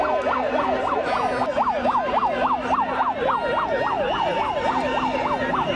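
A siren wailing in a fast yelp, its pitch sweeping up and down about four times a second.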